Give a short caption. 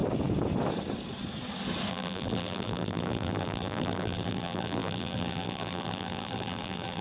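Small gas engine on a Monroe tailgate spreader (Briggs & Stratton 10.5 HP) running steadily to drive the spreader.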